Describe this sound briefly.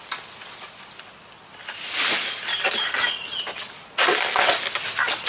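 Egrek long-pole harvesting sickle cutting an oil palm fruit bunch from its stalk.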